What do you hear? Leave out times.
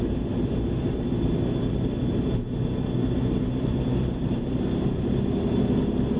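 Car engine and tyre noise heard from inside the cabin while driving, a steady drone whose engine note shifts a little now and then.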